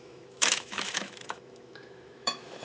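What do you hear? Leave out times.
Fried potato strips being picked out of a paper-lined bowl by hand and dropped onto a paper plate.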